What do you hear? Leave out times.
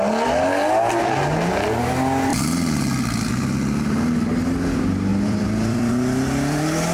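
Several cars pulling away one after another, engines revving, their notes repeatedly sweeping up in pitch and falling back over a steady low rumble.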